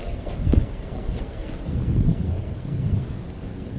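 Wind rumbling on a body-worn camera's microphone as a horse moves close by in a sand pen, with a few soft thuds from its hooves and the handling of the camera.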